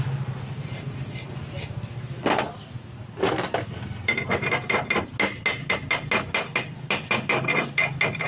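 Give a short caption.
Chipping hammer tapping slag off a fresh weld bead on a steel plate. Scattered sharp knocks come first.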